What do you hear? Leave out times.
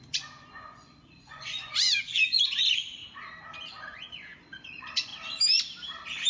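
Oriental magpie-robin (kacer) singing.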